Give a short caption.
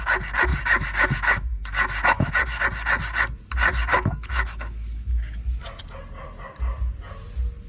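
A small hand-held metal-cutting blade stroking quickly back and forth across stainless steel wire, cutting the barb of a fishing hook.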